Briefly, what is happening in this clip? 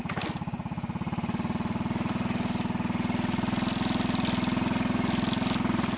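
Two-wheel hand tractor's single-cylinder diesel engine running steadily as it drives the tractor along a field track.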